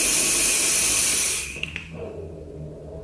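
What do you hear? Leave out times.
A long draw on a box-mod vape.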